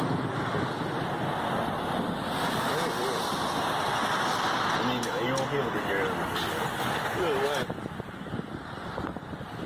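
Distant outdoor tornado warning sirens wailing through a steady rush of wind and traffic noise.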